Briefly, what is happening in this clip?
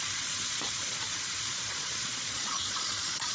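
Food frying in hot oil in a wok over a wood fire, sizzling with a steady hiss.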